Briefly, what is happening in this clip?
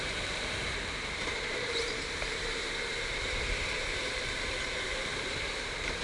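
Electric go-kart motor whining as it drives.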